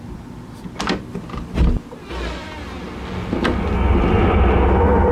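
A sharp click, a couple of fainter clicks, then a low drone with a steady hum over it that swells gradually from about two and a half seconds in.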